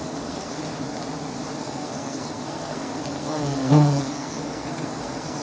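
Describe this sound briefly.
Giant honeybees (Apis dorsata) buzzing steadily as a swarm around their exposed comb on a tree trunk.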